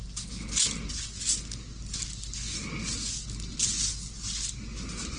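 Panko-breaded perch frying in a pan, sizzling and crackling steadily, with one sharp pop about half a second in.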